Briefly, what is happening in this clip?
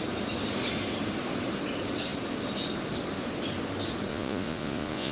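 Steady running rumble of a commercial kitchen's extraction hood and ventilation, with a few faint light clicks and clinks scattered through it.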